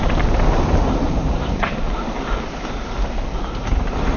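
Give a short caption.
Mountain bike running fast down a dirt forest trail: a continuous rumble of tyres on dirt, with scattered clicks and knocks as the bike rattles over bumps.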